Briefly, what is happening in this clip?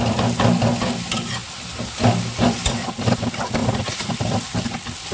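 Onion-tomato masala sizzling as it fries in a metal kadai, with a metal ladle stirring it and scraping against the pan again and again, over a steady low hum.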